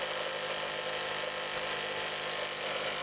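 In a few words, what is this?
steam engine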